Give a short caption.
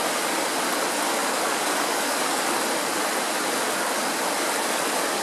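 Shallow mountain stream rushing and splashing over stones in a steady, unbroken hiss.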